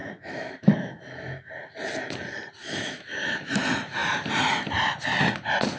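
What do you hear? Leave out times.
A man gasping and panting loudly for breath in ragged, irregular gasps, with an occasional thump of movement on the stage floor: acted gasps of a dying man in the throes of heart failure.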